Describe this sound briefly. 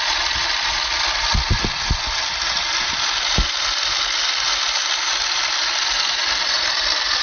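Motorised 1/6-scale Ford 427 SOHC V8 model engine switched on and running with a steady mechanical rattle, with a few sharp low knocks along the way.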